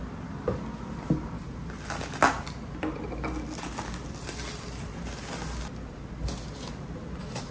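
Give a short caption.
Cardboard box and plastic-wrapped items being handled during unpacking: cardboard rustling and plastic wrap crinkling, with scattered light knocks as items are moved and set on a table.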